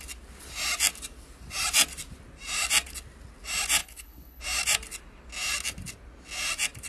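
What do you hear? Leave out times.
Outdoor air-walker exercise machine being striden on.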